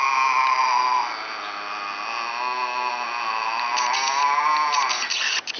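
A domestic cat yowling in one long, wavering, drawn-out moan that dips and swells and stops about five seconds in: an agitated, territorial cry at another cat outside.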